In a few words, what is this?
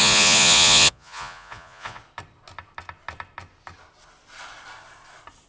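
vacuum cleaner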